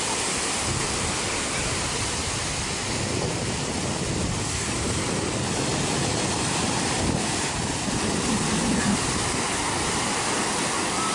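Ocean surf washing in and breaking on the shore, a steady rushing noise, with wind buffeting the microphone and adding a low rumble.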